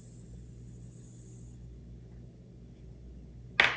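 Sugar sliding out of a small glass bowl through a plastic funnel into a glass flask, a faint hiss that stops about two seconds in, over a steady low hum. Near the end a single sharp knock as the glass bowl is set down on the table.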